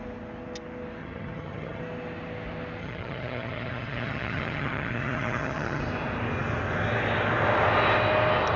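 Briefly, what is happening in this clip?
Boeing 777-300ER's twin GE90 turbofans on final approach, the roar growing louder as the jet comes in low overhead.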